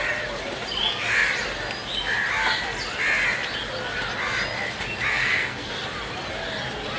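Crows cawing repeatedly, a call roughly every second, over a faint low rumble.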